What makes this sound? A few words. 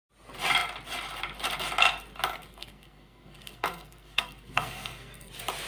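kitchen utensils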